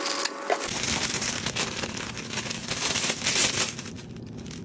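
Thin plastic Earth Rated dog poop bag pulled from its roll and opened out by hand, crinkling and rustling. The crinkling is loudest over the first few seconds and fades near the end.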